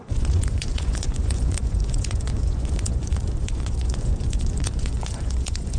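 Freshly lit pit fire of mixed desert scrap wood (cholla, palo verde, pinyon) catching fast, crackling with many sharp irregular pops. A steady low rumble runs underneath, and both start abruptly just after the beginning.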